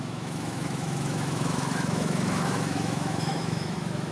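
A motor vehicle's engine passing by, its low hum swelling to a peak about halfway through and then fading away.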